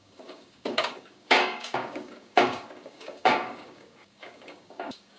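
Sharp plastic knocks and clicks as the water heater's plastic lower cover is handled and pushed into place, about five strong ones spread irregularly, the loudest in the middle, then a few lighter taps.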